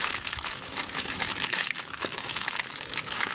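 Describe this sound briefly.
Clear plastic bag crinkling and crackling as it is pulled off a new timing-belt tensioner roller by hand.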